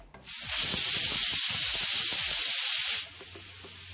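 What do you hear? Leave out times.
Pressure cooker whistling.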